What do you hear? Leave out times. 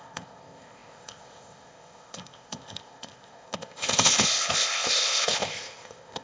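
Scattered clicks and knocks of a light fitting being handled against the wall.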